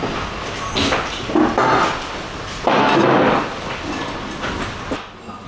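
A few short knocks and rustles from food and dishes being handled on a kitchen counter, the longest and loudest about two and a half seconds in.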